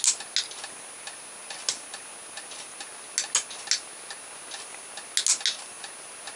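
Sharp mechanical clicks, about a dozen, irregular and often in close pairs, as the keyfob remote is pressed and the receiver's relay and the small 12 V door-lock solenoid switch in and out.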